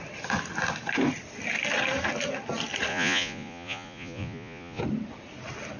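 Halved sweet lime pressed and twisted by hand on a plastic hand citrus juicer: faint, irregular wet squishing of the pulp and rubbing against the plastic reamer, in short strokes.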